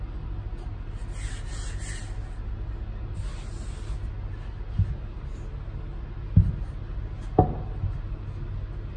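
Wooden rolling pin working shortbread dough on a granite counter: two soft swishes as it rolls across the dough, then a few knocks of the pin against the stone, the loudest two about six and seven seconds in.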